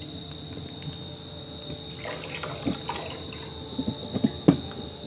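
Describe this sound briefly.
Milk pouring from a plastic packet into a kadai of milk: a steady stream splashing into liquid.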